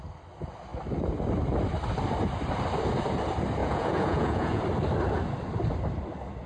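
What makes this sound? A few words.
train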